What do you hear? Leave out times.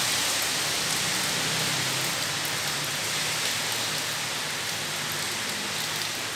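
Steady rain, an even hiss that holds without a break.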